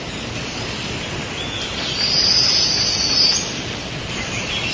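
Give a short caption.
Forest ambience: many birds chirping and whistling in short calls over a steady hiss.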